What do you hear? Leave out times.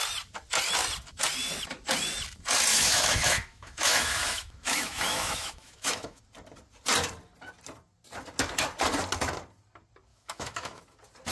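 A power drill running in short bursts.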